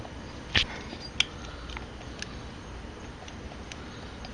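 Allen wrench clicking against a bolt as it is snugged down by hand on a chrome air-cleaner backing plate: two sharp clicks about a second in, then a few faint ticks.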